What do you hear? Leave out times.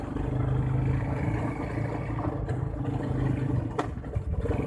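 ATV engine running steadily while the quad is ridden along a dirt track.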